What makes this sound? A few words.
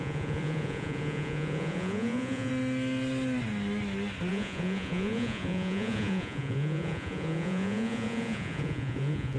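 snowmobile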